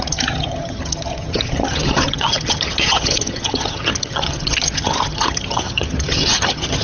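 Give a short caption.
Close-miked chewing and biting of thick jajangmyeon noodles in black bean sauce: a steady run of small wet clicks and crackles from the mouth.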